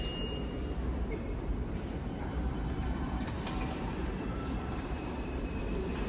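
New York City subway train running: a steady low rumble, with a few sharp metallic clicks.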